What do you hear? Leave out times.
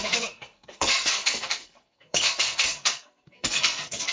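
A hanging heavy bag on a metal stand being hit in quick punch combinations. Each flurry is a dense clatter of impacts and rattling from the bag's chain and stand.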